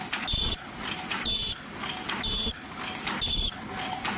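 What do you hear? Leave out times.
Open-cam paper cup forming machine running at about 70 cups a minute.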